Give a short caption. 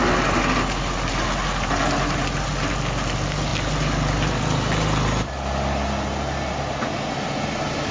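Hino 500 FM320TI truck's diesel engine running close by as it pulls a trailer loaded with an excavator.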